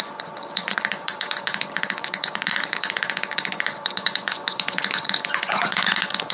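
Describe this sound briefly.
Small wire whisk beating a thin flour-and-yeast batter in a stainless steel mixing bowl: a fast, uneven run of metal clicks and scrapes as the tines strike the bowl's side.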